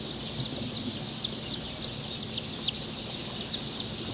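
Wheaten Standard Old English Game Fowl chicks peeping without a break, many short high peeps overlapping, most of them falling in pitch.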